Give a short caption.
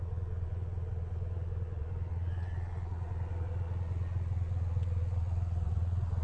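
Gen 4 3S-GTE turbo four-cylinder idling steadily through an aftermarket cat-back exhaust, a deep, even rumble.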